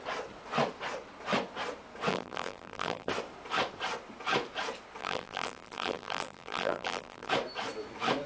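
AutoPulse mechanical CPR device running on a manikin, its motor cinching and releasing the band around the chest in a steady, even rhythm of about two and a half strokes a second.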